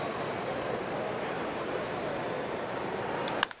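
Steady low background noise of a ballpark crowd, then a single sharp crack of a bat hitting the pitch near the end.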